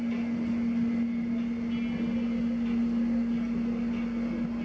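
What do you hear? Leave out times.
Cabin noise inside a moving electric multiple-unit train: a loud, steady hum over the even running noise of the train on the track.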